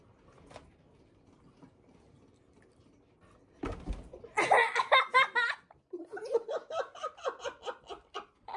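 A thump of something falling about three and a half seconds in, then loud laughter: a high wavering burst followed by rhythmic ha-ha-ha pulses, about four or five a second.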